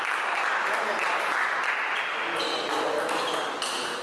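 Table tennis rally: a celluloid ball clicking off paddles and bouncing on the table in an irregular series of sharp clicks, in a reverberant hall.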